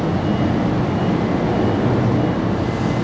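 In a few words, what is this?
ambient rumble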